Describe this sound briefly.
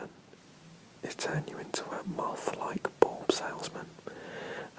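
A man whispering, reading aloud in short phrases.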